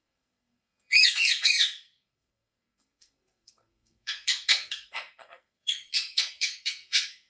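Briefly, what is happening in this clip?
Indian ringneck parakeet calling.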